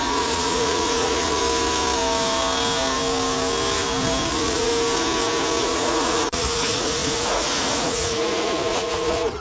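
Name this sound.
car-wash machine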